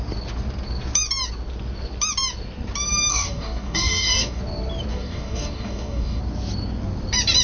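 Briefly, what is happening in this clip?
Squeaky-toy-style squeaks played through a cell phone's speaker.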